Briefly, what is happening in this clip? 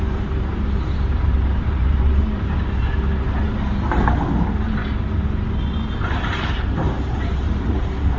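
Tracked excavator's diesel engine running steadily while it works a demolition rubble pile.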